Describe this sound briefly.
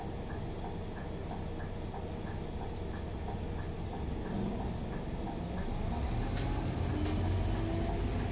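Scania K280UB bus's diesel engine idling in a queue, heard from inside the cabin.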